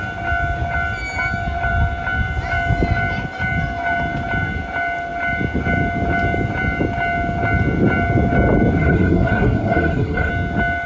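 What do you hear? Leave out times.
Japanese level-crossing alarm ringing steadily while a Shizuoka Railway 1000 series electric train rolls slowly over the crossing.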